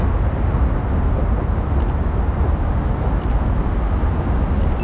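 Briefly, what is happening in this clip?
Steady noise of road traffic on a busy multi-lane road.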